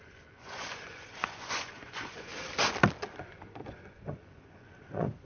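Irregular metal knocks and scrapes from a chainsaw bar being worked by hand in a bench vise, its seized nose sprocket being forced to turn. The loudest knock comes about two and a half seconds in.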